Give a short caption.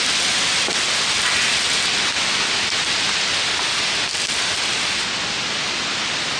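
Sausages and bacon sizzling on a grill over a wood campfire: a steady hiss with scattered sharp crackles and pops from the burning wood.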